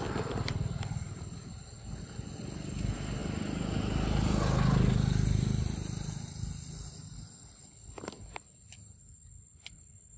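Macaque's fur and body brushing against the phone's microphone: a low, rumbling rustle that swells to loud about four seconds in, then fades. A few faint clicks follow near the end.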